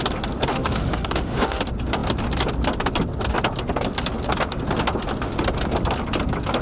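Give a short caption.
Severe supercell winds and rain hitting a moving vehicle, heard from inside.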